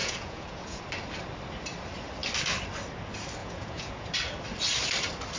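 A person climbing down a metal ladder: short scrapes and taps of shoes and hands on the rungs with clothing rustling, about six of them, irregularly spaced, over a steady low rumble.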